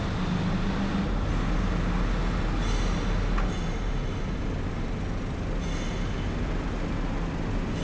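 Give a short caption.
Car driving through city traffic, with a steady low road and engine rumble.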